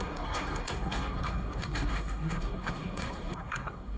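Screwdriver and small metal carburetor parts from a two-stroke outboard clicking and tapping as the carburetor is handled and put back together: a run of light, irregular clicks over a low steady hum.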